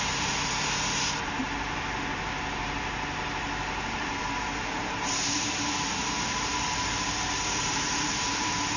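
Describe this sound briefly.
Workshop machinery humming steadily.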